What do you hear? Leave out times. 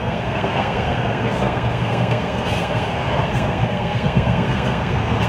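Class 323 electric multiple unit running at speed, heard from inside the carriage: a steady rumble of wheels on the rails with a low hum underneath.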